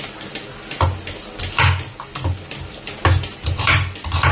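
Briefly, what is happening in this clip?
Stone pestle pounding and grinding spice paste in a stone mortar (ulekan in a cobek).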